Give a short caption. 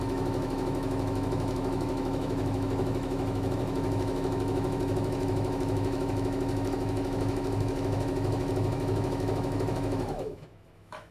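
Domestic electric sewing machine running steadily as it sews a straight-stitch seam through fabric.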